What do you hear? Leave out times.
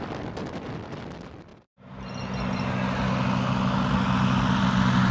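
Ultralight plane's engine and propeller, first faint and distant.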